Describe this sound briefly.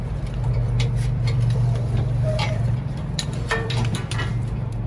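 Fleetwood Bounder motorhome's slide-out room moving out under its electric motor.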